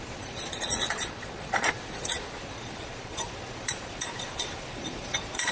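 Scattered light metallic clicks and clinks of a Hodge telescoping stabilizer bar on a Kubota BX three-point hitch being worked by hand and latched into place. The loudest click comes near the end.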